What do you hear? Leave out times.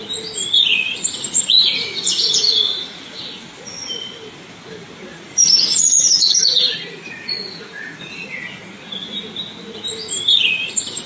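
Small songbirds singing.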